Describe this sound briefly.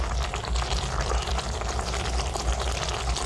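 Creamy beef karahi simmering in a clay pot, small bubbles popping in quick, irregular ticks over a steady low rumble.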